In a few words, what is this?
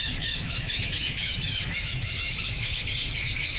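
songbird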